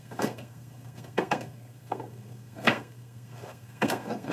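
Hockey stick blade knocking a ball and the floor while stickhandling: a scatter of short, sharp knocks at an uneven pace, some in quick pairs, over a low steady hum.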